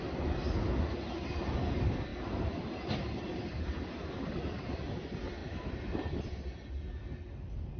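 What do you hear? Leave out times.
Freight train rolling past at close range: steady rumble of wheels over the rails with scattered clicks and clatter from the cars.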